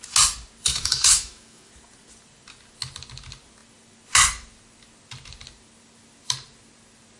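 Typing on a computer keyboard: short bursts of quick keystrokes with pauses between, and a few much louder, sharper key strikes.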